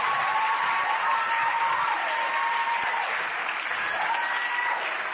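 Large theatre audience applauding and cheering after a punchline, dense and steady, easing slightly near the end.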